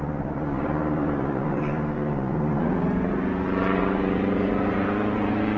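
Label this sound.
airplane engine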